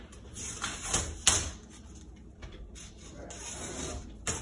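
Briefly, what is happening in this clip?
Painter's tape being peeled off painted glass in several short noisy pulls.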